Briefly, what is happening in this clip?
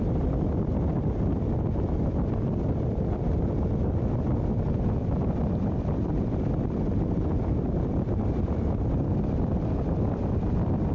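Steady road and wind noise of a car driving, a constant low rumble with wind buffeting the microphone.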